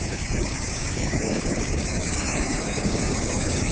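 Wind buffeting the microphone over the steady rush of sea waves.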